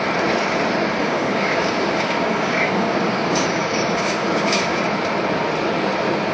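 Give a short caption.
Machinery running steadily.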